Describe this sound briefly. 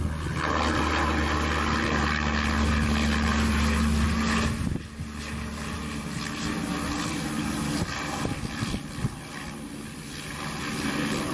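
Cessna 208 Caravan's single Pratt & Whitney PT6A turboprop engine and propeller running as the aircraft rolls along the runway after landing.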